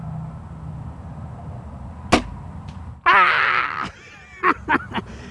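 A single sharp snap of a crossbow firing, its string released about two seconds in. A man's excited whoop follows a second later, then a few short bursts of laughter.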